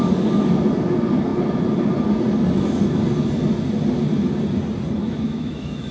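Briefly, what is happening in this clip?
Electric tram running along its rails, heard from on board: a steady rumble of wheels on track with a low hum.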